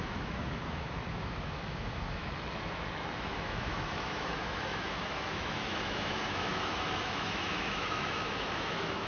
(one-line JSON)
{"title": "Sec., Beitou Rd., 北投區, Taipei City - Train travel through", "date": "2015-07-30 19:18:00", "description": "Train travel through\nZoom H2n MS+XY", "latitude": "25.13", "longitude": "121.50", "altitude": "12", "timezone": "Asia/Taipei"}